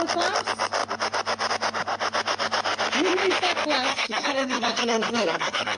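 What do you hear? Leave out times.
Spirit box, a radio sweeping rapidly through stations.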